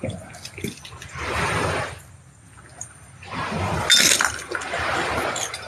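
Footsteps rustling through long grass and weeds, a few slow steps, with a sharp clink about four seconds in, the loudest sound, as something hard is struck or stepped on.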